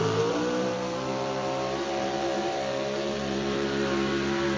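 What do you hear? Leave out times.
Pickup truck engine running hard at high revs, pulling a weight-transfer sled under heavy load.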